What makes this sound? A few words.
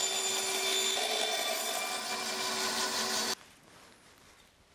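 bandsaw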